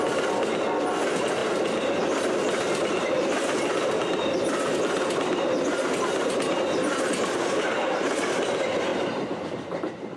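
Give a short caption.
Amtrak passenger train passing close by at speed.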